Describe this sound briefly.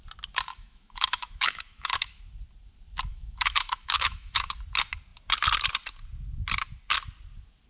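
Rattling antlers knocked and clicked together, first in short scattered groups.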